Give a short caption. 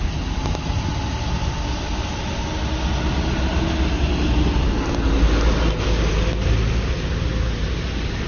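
Minibuses and other road traffic driving past on a mountain road, engines pulling hard, in several short clips with one vehicle swelling loud as it passes close.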